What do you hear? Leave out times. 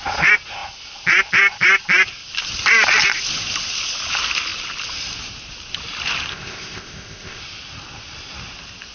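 Duck call blown in quacking sequences: several runs of short, rapid quacks and a few longer single quacks.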